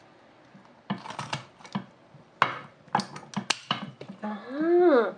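Knife cutting through a whole oven-roasted duck on a plate: a series of sharp crackles and clicks. Near the end comes a drawn-out vocal exclamation that rises and then falls in pitch.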